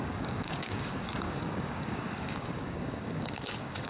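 Legs being twisted and broken off a cooked king crab: sharp cracks and snaps of shell, a couple about a second in and a quick cluster about three and a half seconds in, over steady wind noise on the microphone.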